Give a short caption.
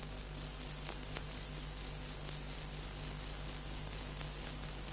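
Cricket chirping steadily.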